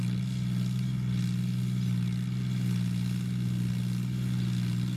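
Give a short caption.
John Deere 5065E tractor's diesel engine running steadily with a low drone while it works a field.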